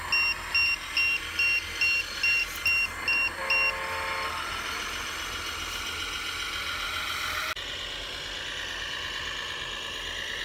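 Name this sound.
RC truck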